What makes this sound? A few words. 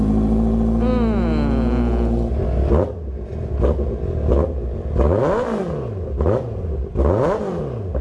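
motorcycle engine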